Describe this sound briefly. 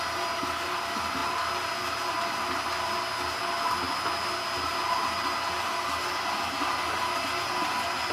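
Electric drive of a stainless-steel cosmetic mixing tank running steadily, a motor whine over a churning hiss as the agitator shaft spins in a thick white foamy mix.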